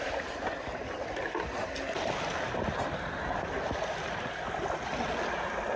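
Small waves washing onto a pebbly beach, with wind buffeting the microphone and a few short knocks.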